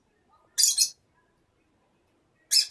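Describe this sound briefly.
A pair of peach-faced lovebirds chattering while mating.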